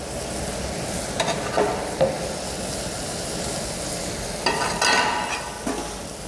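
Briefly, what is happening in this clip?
A metal ladle stirring chopped tomatoes in a stainless steel pan, knocking and scraping against the pan several times, over a steady sizzle of the tomatoes sautéing.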